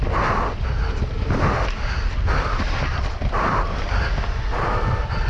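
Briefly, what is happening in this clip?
Downhill mountain bike descending a muddy dirt trail, heard from a camera mounted on the rider: a steady wind rumble on the microphone.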